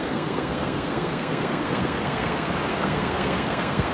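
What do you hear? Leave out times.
A few faint footsteps on a trail.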